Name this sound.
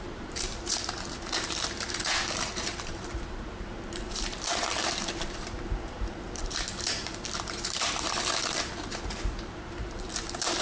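card pack wrapper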